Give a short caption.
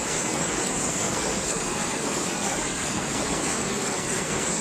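Rapier weaving loom running at speed while weaving: a loud, steady mechanical din without pauses.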